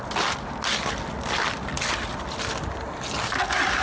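Footsteps crunching in wet, crusty snow over leaf litter, a few uneven steps with louder crunching near the end.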